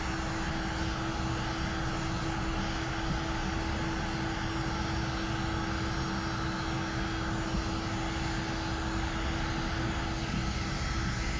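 Electric heat gun blowing steadily, its fan a constant whirring rush with a steady hum, as it heat-shrinks ceramic tint film to fit the curved rear windshield. The hum drops out near the end while the rush goes on.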